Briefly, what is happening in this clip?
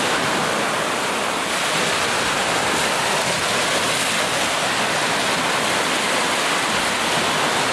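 Small ocean waves breaking and washing up a sandy beach, a steady rush of surf.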